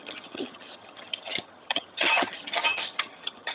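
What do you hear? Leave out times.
Wood campfire crackling, with irregular sharp snaps and pops from the burning logs and embers.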